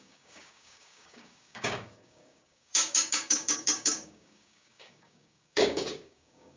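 Knocking from building work: a thud, then a quick run of about eight sharp knocks, about six a second, then another hard thud.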